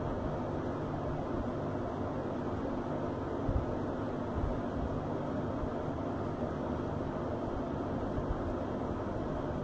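Steady background hum and hiss, like a fan or room noise, with no distinct events.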